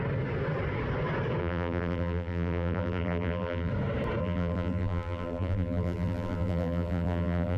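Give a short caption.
Jet engines of a British Airways Airbus A320-family airliner climbing out after takeoff: a loud, steady rumble with a broad hiss over it.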